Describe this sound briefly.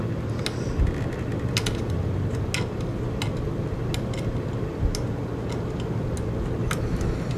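Irregular small clicks and taps of fingers handling the plastic pi-top laptop case and its hub circuit board while a wire is pressed into place, over a steady low hum.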